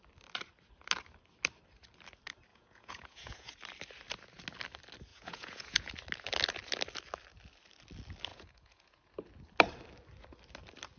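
Crinkling and crackling handling sounds with scattered light clicks and knocks, the sharpest click about nine and a half seconds in.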